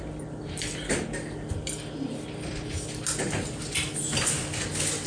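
Close-miked eating sounds: scattered wet mouth clicks and lip smacks at irregular intervals while eating seafood boil with the fingers.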